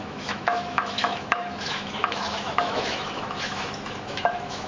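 A metal cooking utensil knocking and scraping against a pan in irregular strikes, some leaving a short metallic ring, over a steady sizzling hiss.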